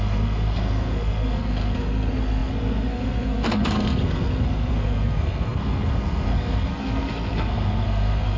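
JCB NXT 140 tracked excavator's diesel engine running steadily as it digs sand, with one short loud clatter about three and a half seconds in as the bucket works.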